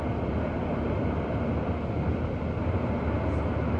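Steady road and wind noise inside a moving car's cabin at highway speed, an even rumble with no breaks.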